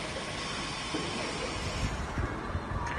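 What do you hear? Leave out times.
Steady low rumble of outdoor street noise.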